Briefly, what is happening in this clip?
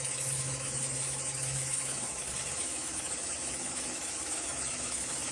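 Industrial automatic sewing machine running steadily as it stitches heavy red polyester lifting-sling webbing, a continuous mechanical hum.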